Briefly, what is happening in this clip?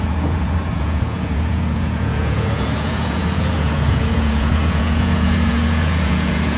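Doosan DX300LC tracked excavator's diesel engine running steadily as the machine moves about on its tracks.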